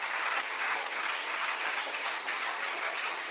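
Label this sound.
audience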